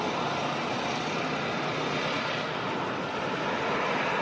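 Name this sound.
engine noise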